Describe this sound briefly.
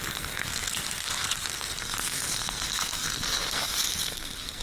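Pig intestines sizzling and crackling on a hot stone slab: a dense hiss full of small pops.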